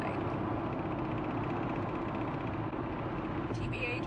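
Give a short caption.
Steady road and engine noise inside a moving Toyota Camry's cabin at highway speed, a constant rumble and hiss, with a woman's voice faintly over it.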